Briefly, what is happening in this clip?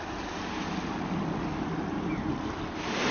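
Wind buffeting the microphone over the wash of waves.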